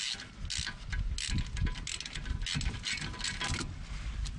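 Socket ratchet clicking in short bursts, about one or two a second, as the 10 mm brake caliper bolt is wound out.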